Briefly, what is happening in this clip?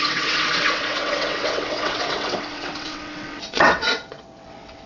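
Chef's knife slicing through a thick round of Korean radish onto a camphor-wood cutting board.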